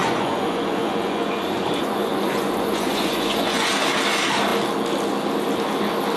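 Spaghetti in carbonara sauce sizzling and being stirred with a spatula in a frying pan on an induction hob, over a steady faint hum. About three and a half seconds in, the pan is tossed and the saucy pasta sloshes louder for about a second.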